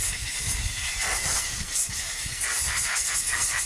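Compressed-air blow gun on a shop air hose blasting debris out of a Briggs & Stratton engine's sump cover: a loud rushing hiss that breaks into quick short bursts in the last second or so, then cuts off sharply.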